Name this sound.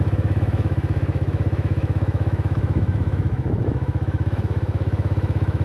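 motorcycle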